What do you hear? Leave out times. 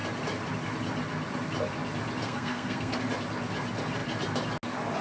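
Street-food kitchen cooking sounds: a steady low hum, likely a gas burner or exhaust fan, under a hiss of frying. Short clinks of metal utensils come here and there.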